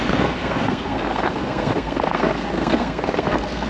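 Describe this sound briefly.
Footsteps crunching through fresh snow over a steady low rumble.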